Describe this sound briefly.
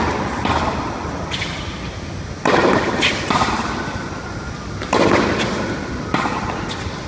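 Tennis balls struck by rackets and bouncing on a hard court.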